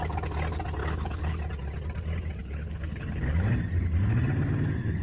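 The 1986 Ski Supreme ski boat's 351 Windsor Ford small-block V8 idles, then is revved twice about three seconds in. It then settles into a louder steady run.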